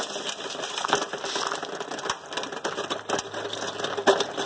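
Magnetic pickup sweeper being pushed over gravel and dry leaves: a steady crunching from its wheels and footsteps, with many scattered sharp clicks as nails and bits of metal snap up onto the magnet.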